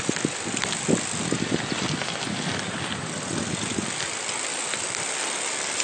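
Recumbent electric trike rolling on asphalt: steady tyre and drivetrain noise with a few light clicks.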